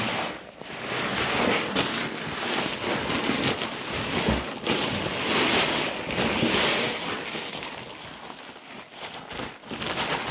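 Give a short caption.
Wheat grain poured from a crinkling plastic sack into a steel hopper: the sack rustles and crackles over the hiss of grain sliding in, in uneven surges.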